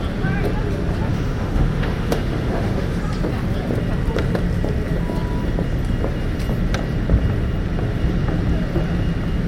Central Station, The Hague, The Netherlands - Commuters
Recorded at the entrance of The Hague Central station with Soundfield st450 microphone.